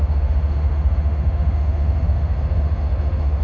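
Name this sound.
diesel locomotive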